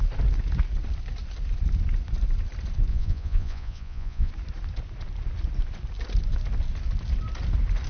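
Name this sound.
wind noise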